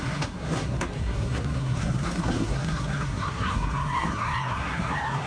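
Street traffic recorded on a phone: motorcycle and car engines running close by in a loud, noisy rumble, with people's voices rising over it in the middle. The sound cuts off abruptly near the end.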